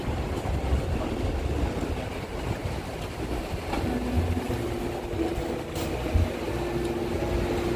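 Steady outdoor background noise with a low rumble, joined about halfway by a steady low droning hum, like a motor running.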